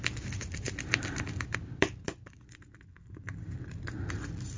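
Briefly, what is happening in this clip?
Plastic and foil ration packets crinkling and rustling as they are handled.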